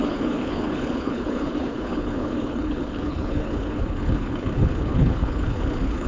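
Mountain bike riding on Maxxis Aspen and Forekaster cross-country tyres: the tyres rolling with a steady low hum under a rushing noise, and a low rumble that comes in gusts over the last few seconds.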